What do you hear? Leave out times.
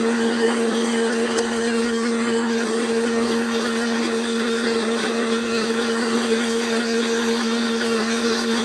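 Truck-mounted borewell drilling rig's engine running steadily.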